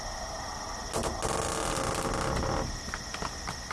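A sharp click about a second in, then about a second and a half of close, rough rustling noise and a few scattered clicks near the end, over a steady high chorus of evening insects.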